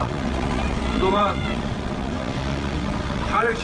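A steady low outdoor rumble, with short bits of a man's voice carried over public-address loudspeakers: a brief phrase about a second in and speech starting again near the end.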